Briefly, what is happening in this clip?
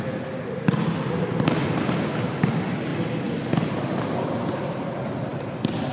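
Futsal ball being played back and forth between two players: irregular sharp knocks of the ball against the shoe and the hall floor, a dozen or so.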